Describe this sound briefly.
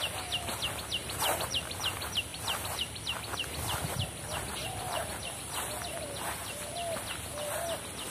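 Birds chirping.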